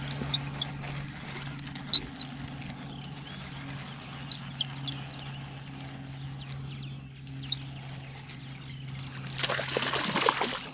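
A hooked bass splashing at the surface about nine and a half seconds in, over a steady low hum and scattered short high chirps.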